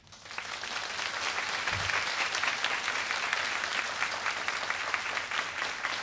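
Concert audience applause, starting about half a second in and building quickly into steady clapping from the crowd, with a brief low thud partway through.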